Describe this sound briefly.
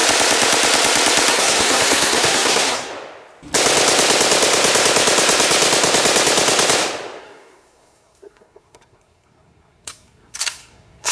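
AK-47 firing on full auto: two long bursts of rapid gunfire.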